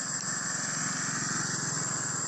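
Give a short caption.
Outdoor background noise: a steady high-pitched whine over a wide hiss.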